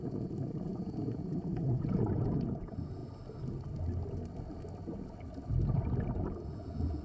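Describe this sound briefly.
Underwater sound of a scuba diver breathing through a regulator.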